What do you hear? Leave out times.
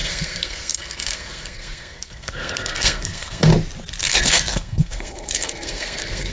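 Foil wrapper of a Panini Chronicles baseball card pack being handled and torn open by hand.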